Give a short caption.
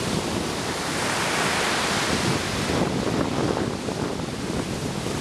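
Ocean surf breaking and washing up a sandy beach in repeated swells, with wind rumbling on the camera's microphone.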